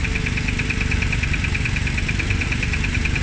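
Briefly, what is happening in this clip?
Single-cylinder Lombardini diesel engine of a YET-510 two-wheel tractor running steadily under load, pulling a loaded trailer up a muddy slope, with an even rapid beat.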